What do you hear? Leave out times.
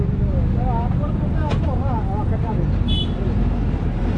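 Steady low rumble of road traffic passing close by, with people talking in the background.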